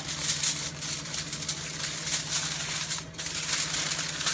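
Aluminium foil crinkling in irregular bursts as it is wrapped around damp moss on a branch, over a steady low hum.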